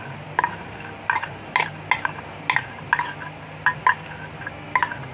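Metal spoon scooping thick cream out of a plastic jar over a stainless steel basin: about a dozen sharp metallic clinks at an irregular pace, each with a short ring.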